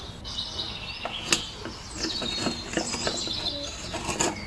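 Wooden pestle pounding lumps of black rock salt in a wooden mortar: several dull knocks, the sharpest about one and a half seconds in. Birds chirp in the background.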